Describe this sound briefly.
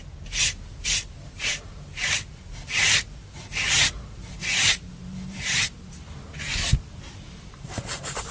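Flat bristle brush loaded with gouache stroking across gouache cardboard.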